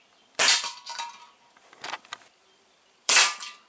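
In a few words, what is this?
air rifle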